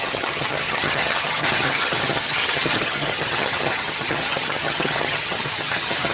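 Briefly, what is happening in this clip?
Rain falling: a steady hiss thick with small patters and crackles.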